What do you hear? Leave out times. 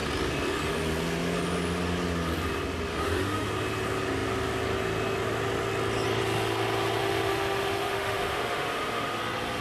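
Off-road 4x4 engines revving hard while crawling through deep mud.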